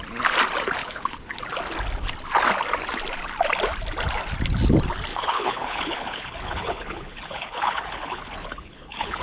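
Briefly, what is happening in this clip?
Water sloshing and splashing in shallows as someone wades through it, in irregular surges with a few low thumps.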